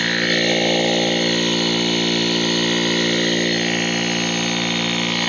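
GOOLOO battery-powered portable tire inflator's small compressor running at a steady pitch, pumping up a nearly flat truck tire.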